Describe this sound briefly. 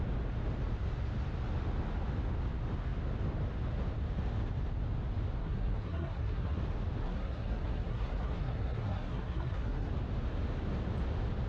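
Steady road and wind noise of a car on the move: a constant low rumble under a rushing hiss.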